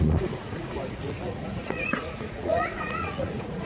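Indistinct voices of people talking outdoors, with a short gust of wind buffeting the microphone right at the start.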